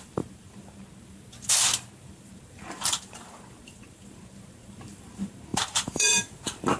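Aluminium foil crinkling in short, separate bursts as raw fish steaks are set down on it by hand, with a quick cluster of sharper rustles and clicks near the end.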